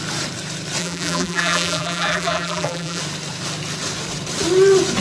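Plastic-bag gloves crinkling and rustling as hands tear apart boiled chicken in a metal bowl, over a steady low hum. A faint short call sounds near the end.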